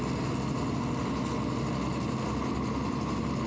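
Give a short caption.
Tractor diesel engine running loud and close, its speed wavering up and down as the front loader works.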